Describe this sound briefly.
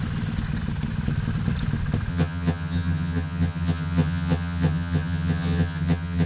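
Trials motorcycle engine running at low revs.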